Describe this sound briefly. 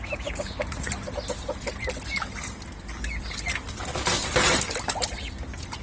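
Ducklings splashing and dabbling in a shallow plastic tub of water.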